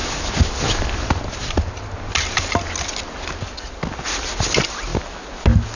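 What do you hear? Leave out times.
Axe chopping firewood on a chopping block.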